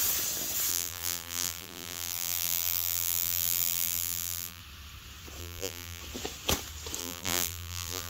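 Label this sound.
sleeping pad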